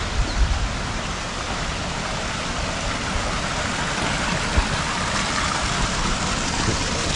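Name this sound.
stream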